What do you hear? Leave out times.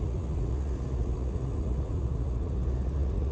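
Steady low rushing rumble of water pouring through the spillway, unbroken throughout.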